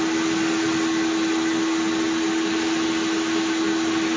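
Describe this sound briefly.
Sandblast cabinet in use: steady hiss of the blast gun's air and abrasive stripping rust and paint from a pressed-steel toy car body, over a steady hum.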